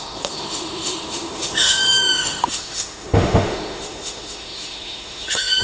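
A bird at a tree-hole nest gives two drawn-out calls, one about two seconds in and another near the end, over faint, rapidly repeated high chirps. A sharp click sounds about half a second in, and a low rumble comes a little past the middle.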